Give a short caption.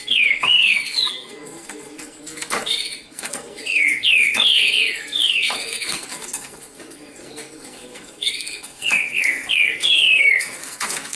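Caged green-winged saltators singing at a rival in the next cage.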